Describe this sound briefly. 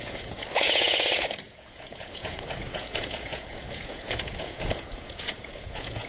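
Airsoft rifle firing two short full-auto bursts, a fast even clatter.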